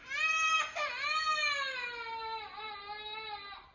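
A toddler crying: one long wail of about three and a half seconds that starts high and slides slowly lower, with a brief catch about a second in.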